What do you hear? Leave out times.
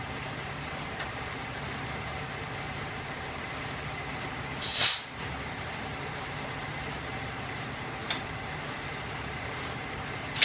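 Diesel railcar engines idling steadily while the two-car set is uncoupled.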